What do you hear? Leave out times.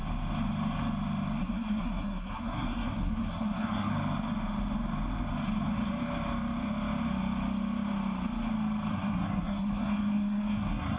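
Sandrail's engine running at a steady cruising speed, with wind and tyre noise on a sandy dirt track, heard without change throughout.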